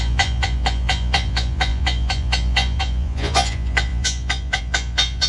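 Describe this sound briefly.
Chipping hammer tapping slag off a fresh weld on steel square tubing: a few scattered taps.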